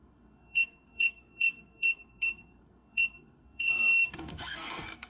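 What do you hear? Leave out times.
Secustone fingerprint keypad door lock beeping.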